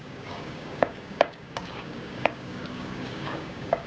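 Mashed potatoes being stirred in a pan with a utensil, which knocks sharply against the pan about five times at uneven intervals.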